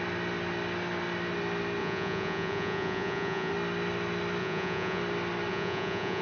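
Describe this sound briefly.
Speedboat engine running steadily at cruising speed, heard from on board, its pitch shifting slightly now and then.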